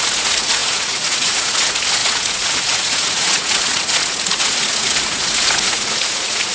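A thin waterfall pouring off a cliff and spattering onto rocks and sand close by: a steady hiss of falling water, like heavy rain.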